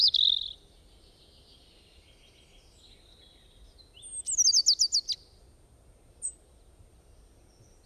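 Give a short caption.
Songbirds singing.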